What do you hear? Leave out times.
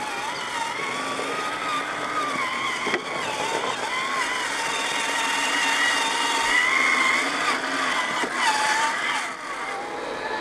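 Electric motors and gearboxes of 1/10-scale RC crawler trucks whining, the pitch rising and falling with the throttle, with a couple of abrupt changes.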